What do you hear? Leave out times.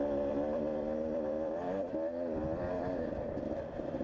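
Enduro motorcycle engine under riding load.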